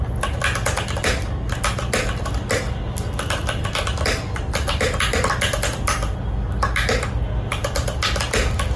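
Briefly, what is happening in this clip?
Typing on a Ducky x Varmilo MIYA Pro 65% mechanical keyboard with factory-lubed Cherry MX Brown switches and PBT keycaps: irregular key presses.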